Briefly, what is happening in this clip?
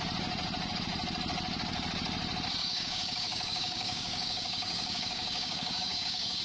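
Homemade circular sawmill with a large blade ripping a log lengthwise, a steady high whine over the running motor.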